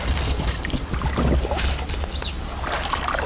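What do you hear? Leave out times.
Shallow muddy water sloshing and splashing in irregular bursts, as in wading or a fish stirring in a flooded paddy, over a low rumble.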